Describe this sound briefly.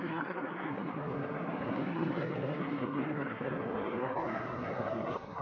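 Loud, continuous jet noise from an RAF Eurofighter Typhoon's twin Eurojet EJ200 turbofans during a flying display.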